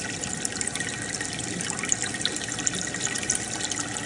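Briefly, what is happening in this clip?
Aquarium water bubbling and trickling steadily from the tank's aeration and filter, with many fine crackles of bursting bubbles.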